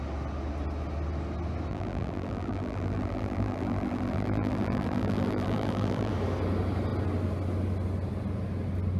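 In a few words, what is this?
diesel train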